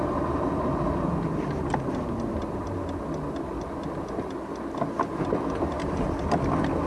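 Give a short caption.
Car interior sound picked up by a dashboard camera.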